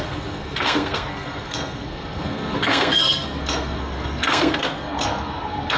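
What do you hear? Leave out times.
Sharp metallic clicks and clinks at irregular intervals, about ten in all, from small rivets and parts being handled at an automatic riveting machine, over a steady low hum.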